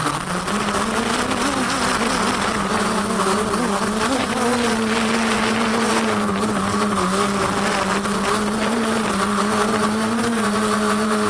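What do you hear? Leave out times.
Quadcopter's electric motors and propellers buzzing steadily as heard from the camera on board, the pitch wavering up and down with the throttle.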